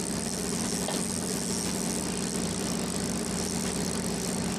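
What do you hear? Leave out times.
Steady mechanical hum of the fishing boat's engine running, with several constant tones and a low rumble.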